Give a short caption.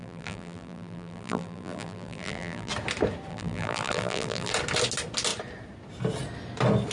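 Kitchen knife cutting a block of bacon against a plastic cutting board: a few separate knocks.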